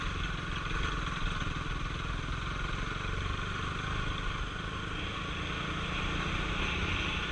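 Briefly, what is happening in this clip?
KTM 390 Duke's single-cylinder engine running steadily at low speed over a rough gravel track, with rattling from the bike over the bumps and a few sharper knocks.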